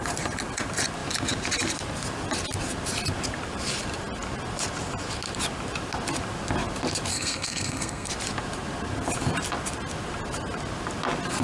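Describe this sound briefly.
Origami paper being folded and creased by hand: irregular crisp crinkles, rustles and small snaps as flaps are pressed flat and tucked.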